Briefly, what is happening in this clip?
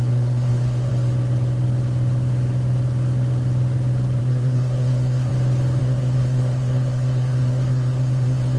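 Isuzu Trooper with a bad transmission, heard from inside the cabin while driving: a loud, low, steady drone with a stack of overtones.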